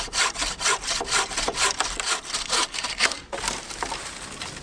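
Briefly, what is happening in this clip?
Wooden-framed bucksaw cutting through limbs of a fallen ash tree.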